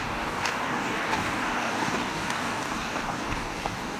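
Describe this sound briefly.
Snowy street ambience: a steady hiss of distant traffic, with scattered light clicks and taps.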